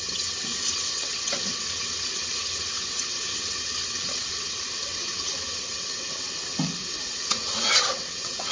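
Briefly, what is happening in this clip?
Warm water poured in a steady stream into a kadai of chicken and potato curry, a continuous splashing hiss.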